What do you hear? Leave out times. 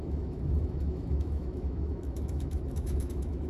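Bus cabin on the move: the engine and road give a steady deep rumble.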